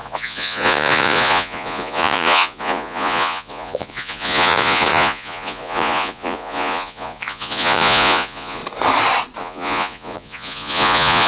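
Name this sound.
ice eating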